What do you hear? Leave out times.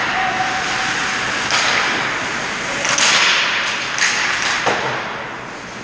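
Ice hockey play at the goal: skate blades scraping and spraying ice in several short bursts.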